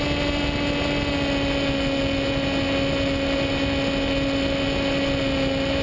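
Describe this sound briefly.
Electric motor and propeller of a SkyWalker FPV plane, heard from onboard: a loud, steady droning whine with a rushing noise underneath. Its pitch dips slightly a few times.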